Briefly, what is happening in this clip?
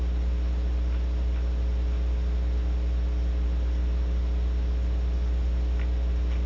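Steady electrical mains hum with a faint hiss.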